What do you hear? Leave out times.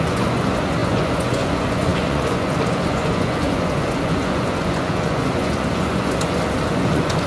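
Steady rain falling, an even dense hiss of drops.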